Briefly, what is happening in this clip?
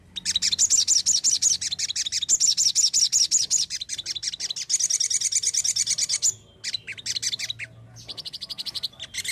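Sogon (sogok ontong) sunbird calling.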